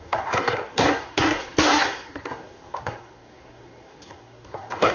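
Plastic Vidalia Chop Wizard dicer's hinged lid being slammed down to force a green bell pepper through its dicing grid: about five hard whacks in the first two seconds, each ringing briefly, then a few lighter knocks, and more whacks starting near the end.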